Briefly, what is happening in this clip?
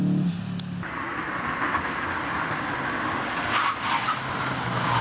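Rally cars driven hard on a circuit: engines revving up and falling away through gear changes.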